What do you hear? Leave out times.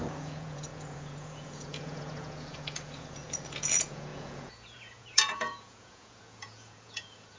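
Hand-tool work on metal mower parts.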